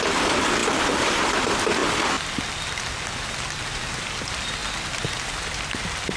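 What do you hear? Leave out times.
Rain falling.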